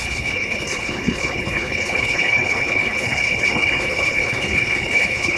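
A chorus of night insects trilling steadily at one high pitch.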